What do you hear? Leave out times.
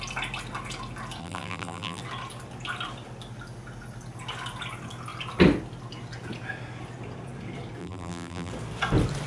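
Apple juice trickling and dripping from a wooden basket cider press into a plastic tub as the pulp is squeezed. Three sharp knocks stand out.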